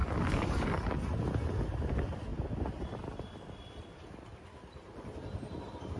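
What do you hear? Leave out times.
Wind buffeting the microphone over the engine and road noise of a motorbike ride, swelling and easing with speed.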